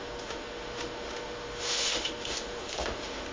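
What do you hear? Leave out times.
Cardboard packaging and a hard plastic graded-comic slab being handled and slid out of a box.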